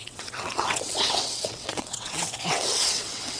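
A man chewing a crunchy cookie close to a clip-on microphone, with irregular crunches and mouth clicks.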